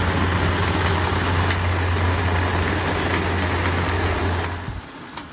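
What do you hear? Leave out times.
Maple sap at a rolling boil in a flat steel evaporator pan over a wood fire.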